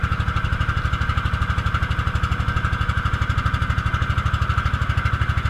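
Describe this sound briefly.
Outrigger boat's motor running steadily as the boat cruises, a constant engine drone with a fast even pulse.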